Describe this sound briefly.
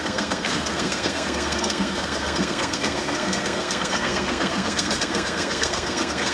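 Excavator diesel engine running steadily while its screening bucket works.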